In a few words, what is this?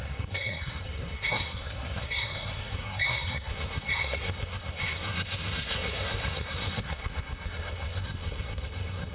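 train horn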